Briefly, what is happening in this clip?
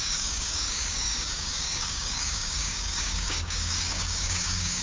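Aerosol spray paint can spraying black paint onto a freight wagon's steel side in long hisses, stopping briefly a few times between strokes, with crackly clicking during some strokes.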